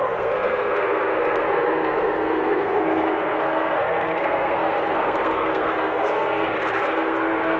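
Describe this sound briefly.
Lockheed U-2S single General Electric F118 turbofan at take-off power as the jet rolls down the runway and lifts off.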